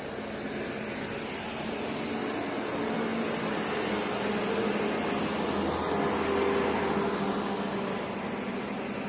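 A road vehicle passing, its engine and tyre noise swelling to loudest about six and a half seconds in, then fading.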